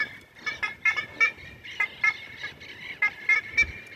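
Black-faced ibis (bandurria, Theristicus melanopis) calling: a rapid series of short squawks, its characteristic call, like a gull mixed with a donkey with a stuffed nose.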